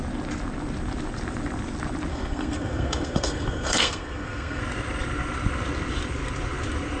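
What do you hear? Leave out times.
A pot of soup simmering.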